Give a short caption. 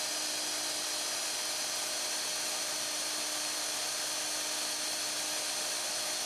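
Festool OF 2200 plunge router running at speed with a steady high whine, its spiral-fluted bit cutting into wood to waste out a mortise.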